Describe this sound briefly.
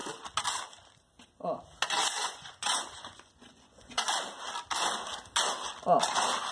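Shovel jabbing and scraping through wet, coarse-gravel concrete in a series of short gritty strokes with pauses. The stone is being tamped down by hand to compact the concrete around a rebar column.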